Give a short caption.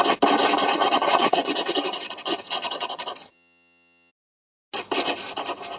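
Pen scratching quickly across a drawing surface, the sound of drawing, in two bouts.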